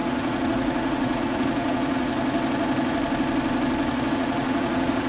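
Melco EMC 10/4T multi-needle embroidery machine stitching at speed, a fast, even mechanical beat of the needle. It stops abruptly near the end.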